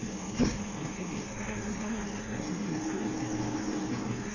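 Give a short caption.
LHB passenger coaches of an express train rolling past at speed: a steady noise of wheels on rail.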